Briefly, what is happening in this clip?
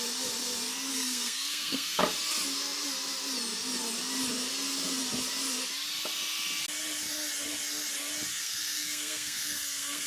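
Angle grinder fitted with a sanding disc running and sanding a curved wooden piece, a steady motor whine whose pitch sags and recovers slightly as the disc is pressed against the wood.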